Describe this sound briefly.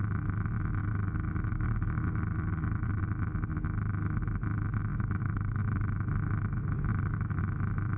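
Motorcycle engine running at a steady, easy cruising speed through town, a constant low hum under a steady rush of wind and road noise at the camera.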